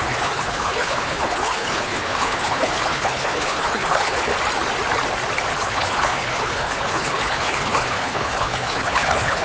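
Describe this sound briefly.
Steady running water of a small stream, trickling and splashing evenly.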